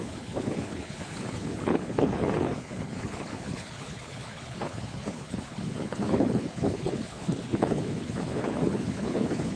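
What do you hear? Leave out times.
Wind buffeting the microphone in uneven gusts, over small lake waves washing against a rock breakwater.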